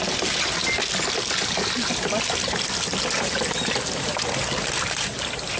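Water and dozens of turtle hatchlings pouring out of a tipped metal basin onto wet sand: a splashing trickle with many small clicks and taps, loudest in the first couple of seconds.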